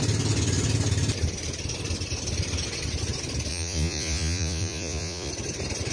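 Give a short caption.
Pumpboat's engine running steadily under way, a constant low hum, mixed with the rush of wind and water.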